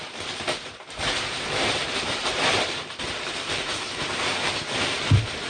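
Brown packing paper rustling and crinkling as a package is unwrapped by hand, with one short low thump about five seconds in.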